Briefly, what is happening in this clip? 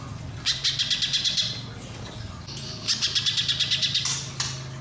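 Little spiderhunter (pijantung pisang) singing.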